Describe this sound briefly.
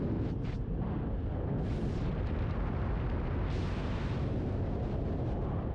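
Heavy wind noise buffeting a camera microphone during wingsuit flight.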